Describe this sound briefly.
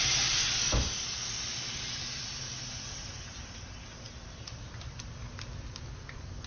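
Compressed air hissing.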